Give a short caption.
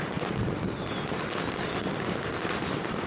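Fireworks and firecrackers going off all over a city at once: a dense, unbroken crackle of overlapping bangs and pops, near and far.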